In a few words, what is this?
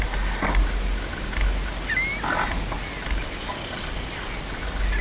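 water splashing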